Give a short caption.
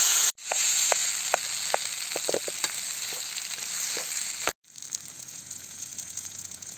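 Masala and potato chunks sizzling loudly as they fry in a kadai over a wood fire.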